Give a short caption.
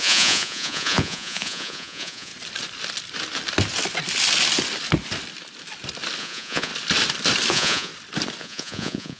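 Axe chopping into the fibrous trunk of a felled fan palm to split it open.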